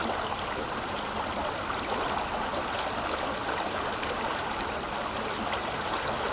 Mont-Saint-Guibert, Belgique - The river Orne
Recording of the river Orne, in a pastoral scenery.
Recorded with Audioatalia binaural microphones.
Mont-Saint-Guibert, Belgium